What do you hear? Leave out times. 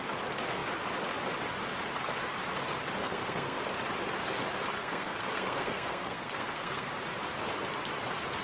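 Steady rain falling on a parked car's roof and windscreen, with the odd louder drop ticking.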